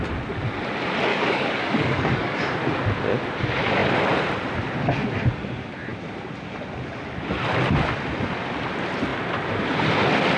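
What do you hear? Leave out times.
Wind on the microphone and water lapping against a small wooden boat, swelling in a few slow surges.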